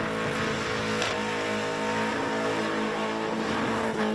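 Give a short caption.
Holden Commodore ute's engine held at high revs through a long burnout, rear tyres spinning on the pavement.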